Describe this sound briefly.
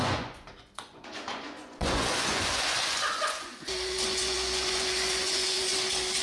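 Car interior trim being pried and pulled off, with knocks and clicks of panels and clips coming away.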